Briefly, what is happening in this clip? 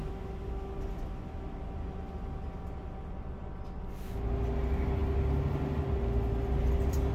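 Scania DC9 9.0-litre diesel of an East Lancs Omnidekka double-decker bus, heard from the lower-deck saloon.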